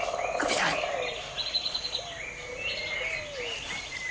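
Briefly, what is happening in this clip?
Forest birds chirping and calling, with many short high chirps and a string of short falling calls.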